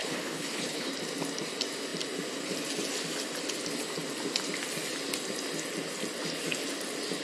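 Spicy sprouted-bean curry (usal) simmering in a wide pan: a steady bubbling with scattered small pops.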